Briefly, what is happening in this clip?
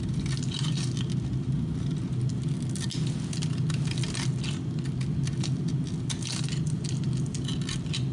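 Utility-knife blade carving into a bar of dry, varnish-coated soap, giving irregular crisp scrapes and crackles as shavings break off. A steady low hum runs underneath.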